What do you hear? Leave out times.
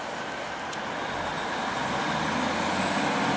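A diesel multiple unit passing close on the platform line.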